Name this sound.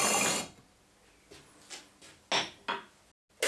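forge tools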